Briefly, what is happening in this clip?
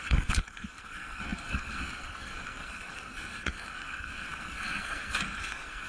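Fast river water rushing and splashing right at the microphone.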